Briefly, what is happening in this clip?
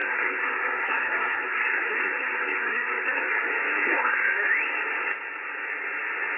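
Icom IC-7300's speaker giving a steady hiss of 80 m band noise in LSB, the operator's S6 urban interference, as the VFO is tuned across the band.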